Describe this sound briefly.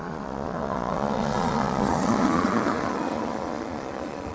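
A motor vehicle passing by outside.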